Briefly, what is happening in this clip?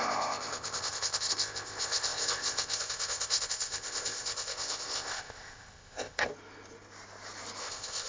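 A paintbrush scrubbing blue colour onto a wooden bowl.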